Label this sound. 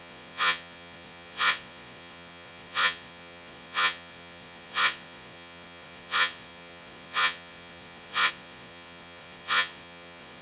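clicks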